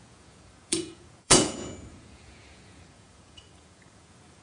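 Hammer blows on a cold cut chisel held against cold quarter-inch square steel bar on an anvil, marking a notch for cutting. A light tap about a second in, then a hard blow half a second later with a short metallic ring.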